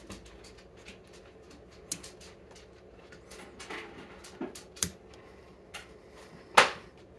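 Small metallic clicks and scrapes as pliers grip and work at a lock cylinder's cap strip, with a few sharper ticks and one louder click about six and a half seconds in.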